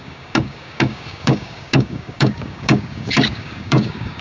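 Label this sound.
machete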